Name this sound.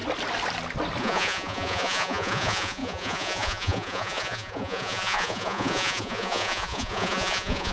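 wading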